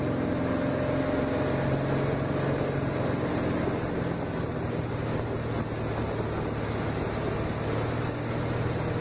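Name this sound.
boat engine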